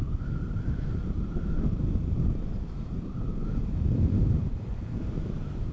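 Wind buffeting the microphone of a rider on a moving Yamaha NMAX scooter, a rough rushing noise that rises and falls, with a faint thin whine from the scooter wavering slightly in pitch underneath.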